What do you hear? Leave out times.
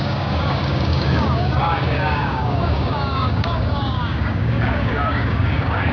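A field of dirt late model race cars running on the track, their V8 engines making a loud, steady mass of engine noise with rising and falling pitch as cars pass.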